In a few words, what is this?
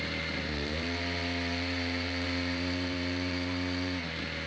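brush cutter engine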